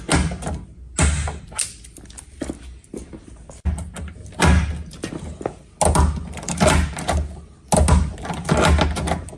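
Lazy-tong pop rivet gun being pumped to set pop rivets through a vehicle's body panel, a rope cleat being riveted in place: sharp clicks and snaps from the scissor linkage and rivets, coming in several bursts with short pauses between.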